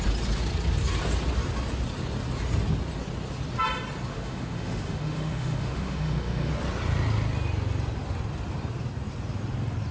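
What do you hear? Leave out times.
Low rumble of a small motor vehicle's engine running close by on a street.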